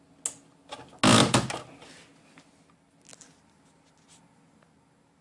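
A single sharp tap, then a loud short cluster of knocks about a second in, and a few faint clicks later: a PDR tap-down tool knocking down the edge of a sharp dent in the car's sheet-metal door panel.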